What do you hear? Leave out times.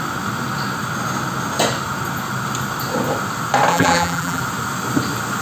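A paratha sizzling faintly in a pan on a gas stove, with a few sharp knocks of the pan and cooking utensils.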